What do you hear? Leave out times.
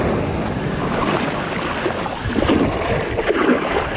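Pacific surf.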